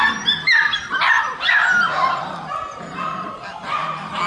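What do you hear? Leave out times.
Seven-week-old Malinois puppy yipping and barking over and over while tugging on a bite pillow, short high calls that often fall in pitch.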